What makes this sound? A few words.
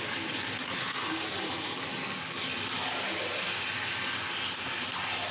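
frying food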